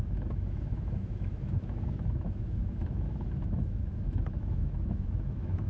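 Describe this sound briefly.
VW T4 campervan driving on a wet road, heard from inside the cab: a steady low rumble of engine and tyres on wet tarmac.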